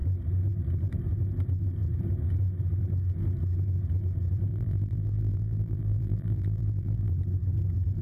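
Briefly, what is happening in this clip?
Wind buffeting the microphone of a bike-mounted camera on a road bike moving at speed: a loud, steady low rumble.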